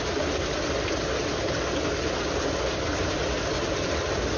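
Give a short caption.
Tubewell water gushing from its outlet pipe and splashing into a concrete tank, a steady rush with a constant pump drone underneath.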